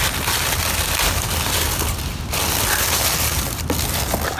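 Paper wrapping crinkling and rustling as hands unwrap items inside a cardboard subscription box, with a few sharp crackles.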